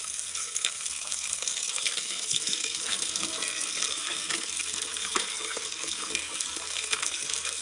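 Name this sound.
running water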